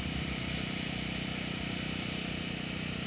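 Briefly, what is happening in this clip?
Propeller engines of two aerobatic planes, an Extra 300S and an MX-2, running at low power as they taxi: a steady, even drone.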